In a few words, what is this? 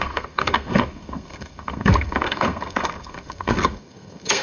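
clicks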